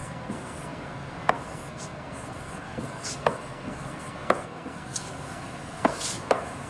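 Marker writing on a whiteboard: sharp taps of the tip against the board, about a second apart and louder toward the end, with short squeaky scratching strokes in between. A steady low room hiss lies under it.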